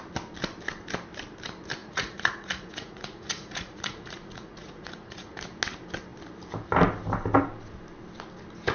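A tarot deck being shuffled by hand: a quick run of light card clicks, several a second, then a couple of louder knocks about seven seconds in as the cards are handled more firmly.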